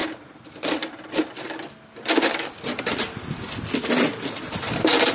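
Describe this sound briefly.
Utility knife blade scoring a USG Durock cement board, scraping along the cut line in repeated passes with brief pauses between them.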